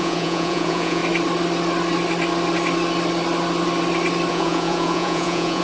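A steady low hum with a few held tones, even throughout and with no distinct strokes or taps.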